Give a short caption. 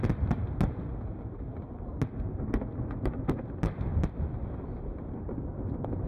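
Aerial fireworks display.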